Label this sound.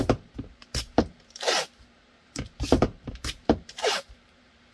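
masking tape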